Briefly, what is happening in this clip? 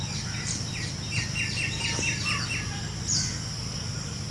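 Small birds chirping outdoors in quick runs of short notes, over a steady high-pitched insect drone and a low background hum.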